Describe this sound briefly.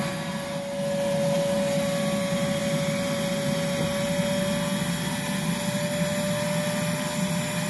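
Armor All AA255 wet/dry shop vacuum running with a steady motor whine and a rush of air, sucking dirt, dust, dog food and dog hair off a carpet through its narrow crevice nozzle.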